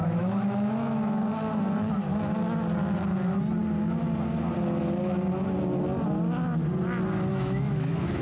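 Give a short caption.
Engines of several folkrace cars racing together, their notes repeatedly rising and falling as the drivers rev and change gear.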